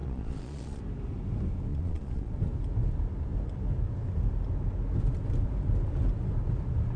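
Steady low rumble of road and engine noise heard inside a moving car's cabin, growing a little louder after a couple of seconds as the car picks up speed on the highway.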